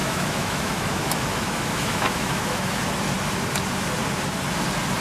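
Steady factory-floor noise: a low hum under an even hiss of air, with a few faint clicks.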